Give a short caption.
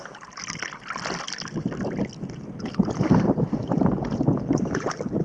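A hooked pejerrey splashing and thrashing at the water's surface beside a kayak as it is reeled in, over water lapping and wind.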